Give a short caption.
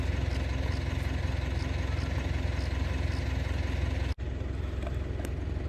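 A steady low mechanical hum, like an idling engine, drones evenly throughout.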